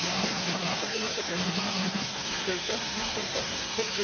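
Very heavy rain, a cloudburst, falling on a paved street: a loud, dense, steady hiss.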